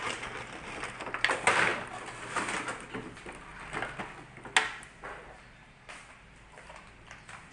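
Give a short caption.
Clear plastic packaging crinkling and rustling as it is handled, with several sharp crackles.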